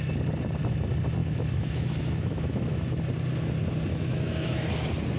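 Road traffic going by: a car and motorcycles pass in the opposite direction, the nearest motorcycle swelling and fading about four and a half seconds in, over a steady low hum.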